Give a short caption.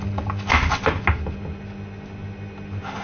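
Cleaver chopping peeled potatoes on a wooden cutting board.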